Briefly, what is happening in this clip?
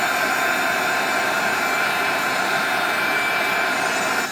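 Handheld craft heat gun running, its fan blowing hot air in a steady rush.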